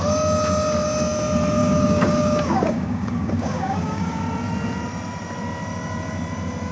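Electric-hydraulic pump of a pickup-mounted wheel-lift tow rig whining steadily in two runs as the lift is worked by its buttons. The first run stops about two and a half seconds in. The second starts a little lower in pitch about a second later and carries on while the wheel-lift boom swings up. A steady low rumble runs beneath.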